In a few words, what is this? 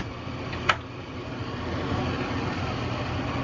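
hum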